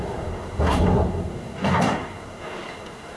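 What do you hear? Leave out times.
Old KONE-rebuilt traction elevator car running between floors with a low hum.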